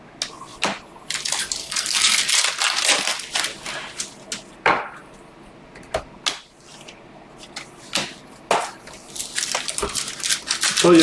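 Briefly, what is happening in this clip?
Stiff, glossy Panini Optic football cards handled and flipped by hand: sharp clicks and snaps as cards are tapped and flicked, with three bursts of rustling as cards slide across one another while a stack is shuffled through.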